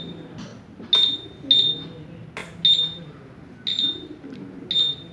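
Kusam-Meco KM 7015IN high-voltage insulation tester beeping while its 5 kV insulation test runs: six short high-pitched beeps, roughly one a second. A single click sounds about midway.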